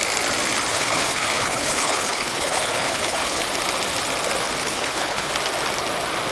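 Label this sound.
model steam locomotive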